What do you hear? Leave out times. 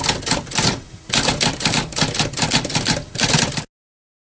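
Typewriter keys clacking in a quick, uneven run of strikes.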